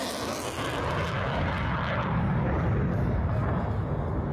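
F-35 Lightning II's single F135 turbofan just after a high-speed low pass: a loud jet roar whose hissing top end fades about a second in, leaving a deep rumble that carries on as the jet flies away.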